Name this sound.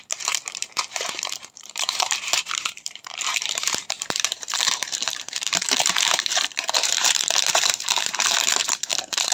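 candy wrapper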